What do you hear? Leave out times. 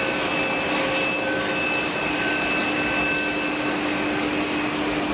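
Cable factory production machinery running: a steady machine drone with several held whining tones over a noisy background.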